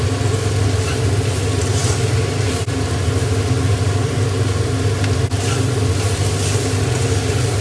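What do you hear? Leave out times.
Vegetables stir-frying in a nonstick wok: sizzling, with scattered scrapes and clicks of a slotted spatula tossing them, over a steady low hum.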